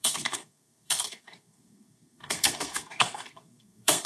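Computer keyboard typing: quick runs of keystrokes in three bursts separated by short pauses, as short lines of code are keyed in.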